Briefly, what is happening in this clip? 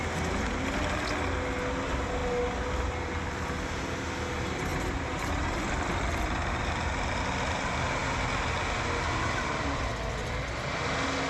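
Heavy-equipment diesel engine running steadily.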